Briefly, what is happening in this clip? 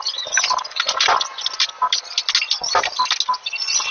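Scattered light clicks, taps and small rattles of hand work on a PVC-pipe and wooden frame, with tools and small parts being picked up and set down.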